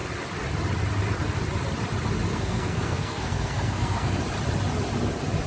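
A motor or engine running steadily with a low, even hum.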